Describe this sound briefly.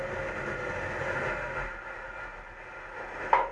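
Front-loader garbage truck's diesel engine and hydraulics running steadily.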